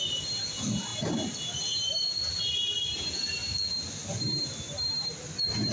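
Busy street traffic noise with high, thin squealing tones that come and go throughout.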